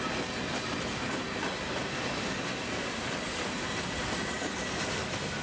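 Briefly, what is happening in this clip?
Boxcars of a long freight train rolling past at about 18 mph, their steel wheels clicking over the rail joints in a steady, even noise.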